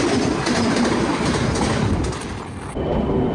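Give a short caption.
Rushing noise and wheel clatter of a passenger train passing close by on the next track, heard from the open door of a moving train.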